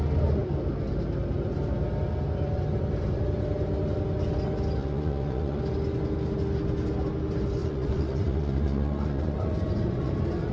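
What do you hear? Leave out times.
Interior of a 2003 Scania L94UB bus on the move: the rear-mounted diesel engine runs under load over steady road rumble. Its note rises and falls as the bus accelerates and eases off.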